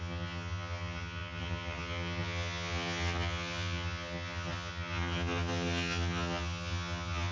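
Wind buffeting the microphone over the rush of sea water pushed aside by a moving ship's bow, with a steady low rumble underneath. The wash swells louder about five seconds in, and there is one sharp knock about four seconds in.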